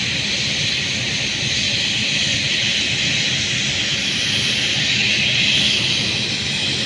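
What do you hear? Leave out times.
Spray-painting rig running steadily on underground pipes: a constant hiss of the spray over a machine drone beneath it.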